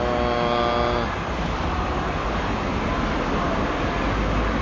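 Steady road traffic noise with a low rumble, and a steady pitched tone lasting about a second just after the start.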